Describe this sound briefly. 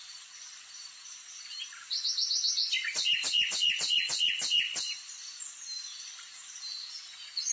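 Small birds chirping in three bursts of fast, high, repeated notes, with faint background noise between the bursts.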